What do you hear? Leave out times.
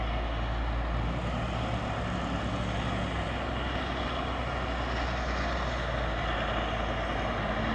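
Steady outdoor background rumble.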